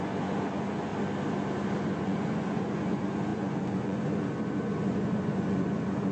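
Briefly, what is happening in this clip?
Hovercraft engine and propeller running steadily, a loud even drone with a constant low hum.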